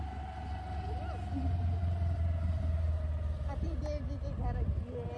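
A road vehicle running steadily, heard from on board: a low rumble with wind on the microphone and a steady whine through it.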